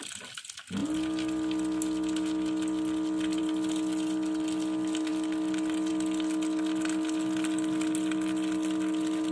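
Hot water running from a water dispenser's tap into a plastic bowl of vegetables, a steady splashing hiss, joined about half a second in by a steady pitched hum that holds unchanged.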